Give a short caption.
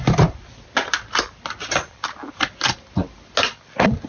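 Slime being squeezed and stretched by hand in a plastic tub, making many short clicks and pops that come in bursts with quiet pauses between.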